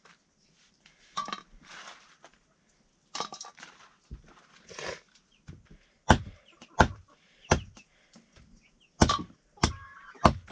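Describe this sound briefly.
Blade chopping on a wooden board.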